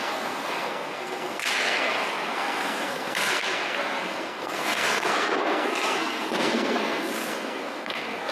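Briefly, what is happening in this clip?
Hockey goalie's skates scraping and carving on rink ice during movement drills, with several sharp knocks of stick and puck.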